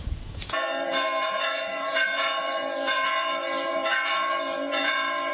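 Church bells ringing in a bell tower, with several tones struck in quick succession about twice a second. The ringing cuts in suddenly about half a second in.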